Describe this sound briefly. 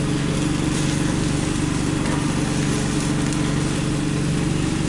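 An engine running steadily at an even, unchanging speed, a constant low hum, with a fainter hiss of meat on the charcoal grill beneath it.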